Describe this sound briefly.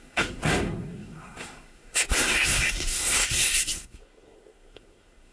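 Microwave oven: a door click, handling noise, and a short keypad beep.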